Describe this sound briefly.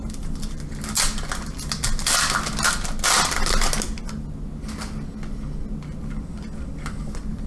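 Trading-card pack wrapper crinkling and tearing as it is ripped open by hand, together with the rustle of cards being slid through.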